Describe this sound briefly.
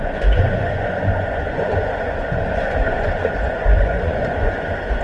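Underwater swimming-pool sound picked up by a submerged camera: a steady hum and hiss through the water.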